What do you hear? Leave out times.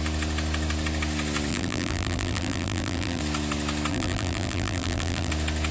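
Engine of an Ebeaver small tracked, remote-controlled harvester running steadily.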